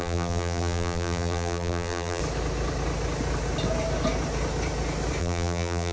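A heavy engine running steadily at idle, a constant low drone. A few faint metallic clinks come about three and a half seconds in.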